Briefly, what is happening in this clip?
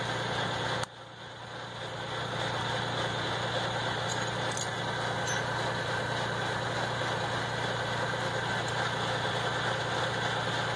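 Diesel engine of an MB trac 1000 tractor running steadily to power a Vimek G30 log processor.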